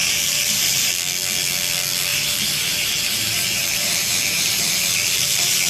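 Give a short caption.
Electric derma pen (motorized microneedling pen) buzzing as its needle cartridge runs against the skin of the face.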